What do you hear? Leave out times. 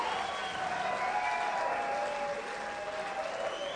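Concert audience applauding and cheering, with shouting voices, fading down gradually.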